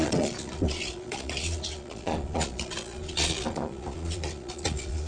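Spoons and forks clinking and scraping against plates and bowls while people eat, in scattered light knocks with a few sharper clinks.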